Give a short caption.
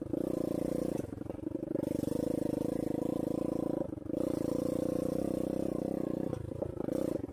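Vehicle engine running under changing throttle.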